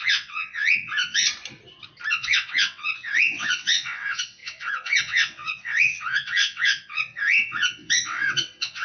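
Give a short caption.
Cockatiel chattering and chirping.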